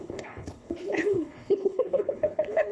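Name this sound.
dog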